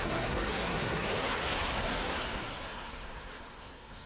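Sea surf washing in: a rush of breaking wave that swells in the first second and fades away over the next few, over a low rumble.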